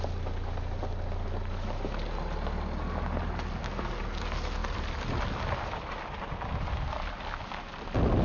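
A vehicle on the move: a steady low rumble under a rough rushing noise. About eight seconds in the rush turns suddenly louder and harsher.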